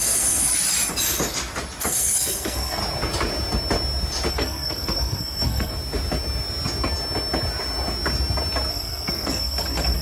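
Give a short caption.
Narrow-gauge train cars rolling over the track, with a steady low rumble and irregular wheel clatter.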